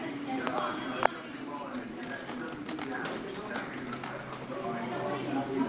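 Background voices talking, with a sharp click about a second in and a few fainter ticks after it.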